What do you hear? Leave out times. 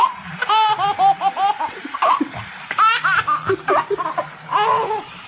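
A baby laughing in repeated bursts.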